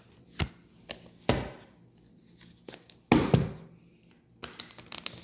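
A few sharp knocks and thumps of things being handled on a tabletop, with a quick run of light clicks near the end.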